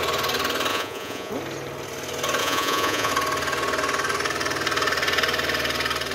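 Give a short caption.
Scroll saw running and cutting wood with a standard blade: a steady motor hum under the buzz of the reciprocating blade, heard turned down. The sound eases briefly a couple of times as the piece is turned and fed along the line.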